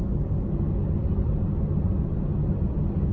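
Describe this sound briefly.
Steady low rumble of engine and road noise inside a moving car's cabin, with a constant low hum.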